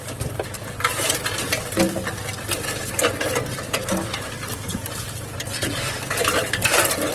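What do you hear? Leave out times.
Live crawfish being shaken out of a trap and raked by gloved hands across a metal sorting table: a dense, continuous clatter and rattle of shells and claws on metal, with louder flurries now and then.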